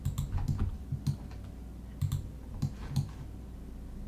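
Computer mouse clicking: about nine sharp, irregular clicks, some in quick pairs, as edges are selected one by one, over a faint low hum.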